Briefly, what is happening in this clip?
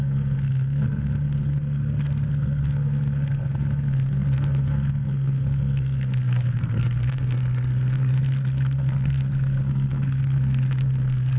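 ATV engine running steadily under way on a dirt trail.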